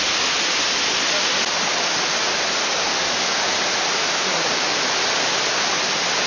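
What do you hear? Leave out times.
Steady, even rush of a tall straight-drop waterfall, about 63 metres high, falling into its pool.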